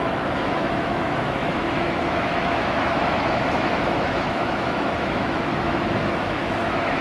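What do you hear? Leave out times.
Freight train of container wagons rolling along the mountain line at a distance, a steady rolling noise of wheels on rails.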